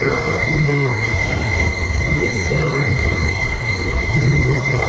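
A train running past with a steady high-pitched squeal from its wheels on the rail, over a low rumble.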